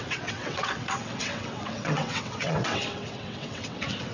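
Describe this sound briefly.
Small caged birds chirping faintly, with a few scattered clicks and knocks.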